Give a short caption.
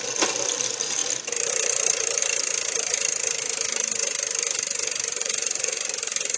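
Bicycle rear-hub freewheel ticking steadily as the bike coasts.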